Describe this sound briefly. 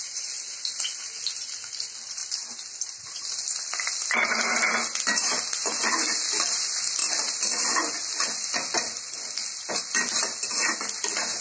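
Chopped onions sizzling in hot oil in a kadhai, with a metal spatula scraping and clacking against the pan as they are stirred.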